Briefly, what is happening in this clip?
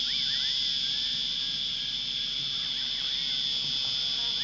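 A steady, high-pitched chorus of insects such as cicadas or crickets.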